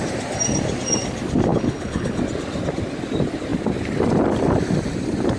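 Road traffic going by on a multi-lane road: a steady low rumble with a few short louder bumps about one and a half seconds in and again near the end.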